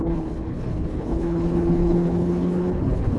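Rally car's engine running hard at a steady high pitch, heard from inside the cabin over road and wind noise; the note drops away a little after two and a half seconds in as the car slows for the next corner.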